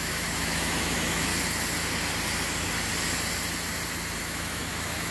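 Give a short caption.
Gas-engine pressure washer running steadily while its wand sprays a high-pressure jet onto a concrete driveway, rinsing it down: an even hiss of spray over the engine's steady drone.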